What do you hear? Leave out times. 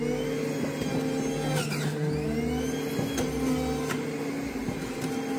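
Electric juicer motor running steadily as pieces of ginger are fed through, its pitch dipping under the load and recovering several times.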